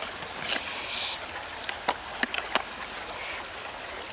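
Hard plastic parts of a Lifesaver water-filter bottle clicking and knocking as it is handled and its ends twisted, a handful of short sharp clicks, most of them in the first three seconds. Behind them, a steady background hiss.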